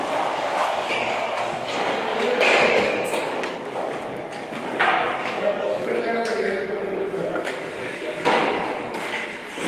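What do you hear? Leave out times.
Stocks sliding over a concrete hall floor and knocking sharply into other stocks at the target, several hard knocks over the stretch, with people talking in a large hall.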